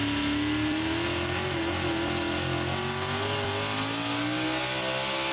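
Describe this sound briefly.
Pickup truck engine at full throttle pulling a weight-transfer sled.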